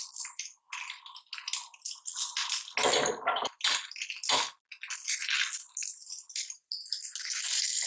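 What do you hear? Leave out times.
Beaten egg and butter sizzling and crackling in a non-stick ceramic pan while a silicone spatula stirs and scrapes it into soft scrambled curds, in uneven bursts of crackle and squishy strokes.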